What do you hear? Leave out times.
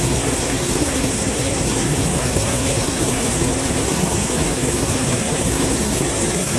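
River water spilling over a low concrete weir: a steady, unbroken rush of falling water.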